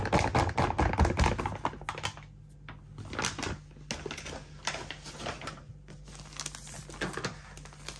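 Hand rubbing and squeezing dry rice flour in a stainless steel bowl, a dense crunching crackle for about the first two seconds, then sparser crackles.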